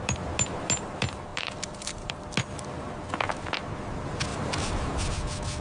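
A steel rock hammer tapping a stone, about three sharp metallic clinks a second, for the first second or so. Then come scattered rougher scraping strokes and fainter sweeps of a stiff brush over the stone.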